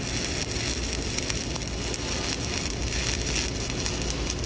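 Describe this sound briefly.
Stick-welding (SMAW) arc on an E7018 electrode burning steadily as a cover pass is run along a horizontal groove weld.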